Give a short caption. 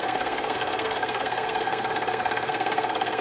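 Film projector running steadily: an unbroken mechanical whirr and fast rattle with a constant hum.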